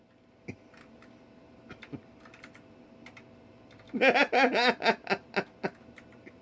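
Clicky Matias Tactile Pro keyboard keys being pressed one at a time, scattered and then a quicker run of keystrokes near the end. The keyboard's switches fail to debounce, so single presses register as several characters. A short wordless voice sound comes a little past halfway.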